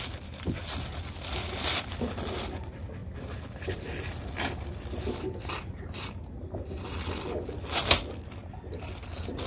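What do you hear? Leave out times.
Plastic bags being handled, crinkling and rustling, with a few sharp clicks and knocks, over a steady low hum.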